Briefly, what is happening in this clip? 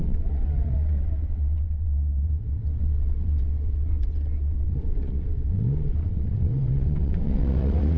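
An off-road truck's V8 engine revving up and dropping back again and again, over a steady low rumble.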